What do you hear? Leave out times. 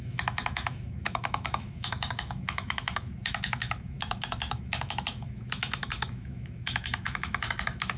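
Mechanical keyboard with vintage Cherry MX Black linear switches on an aluminium plate, with thick PBT keycaps, typed on quickly in a steady stream of key clacks.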